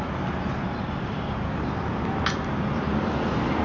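Steady rushing noise of highway traffic heard outdoors, with one brief high chirp about two and a half seconds in.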